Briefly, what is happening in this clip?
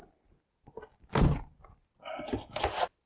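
A cardboard shipping box being opened by hand: a small safety box cutter slicing through packing tape, with irregular scrapes, crackles and knocks from the tape and cardboard flaps.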